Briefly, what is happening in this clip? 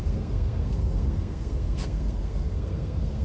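Steady low rumble of road and engine noise heard inside a car driving on a city road.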